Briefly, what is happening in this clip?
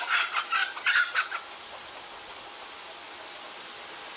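Chickens squabbling.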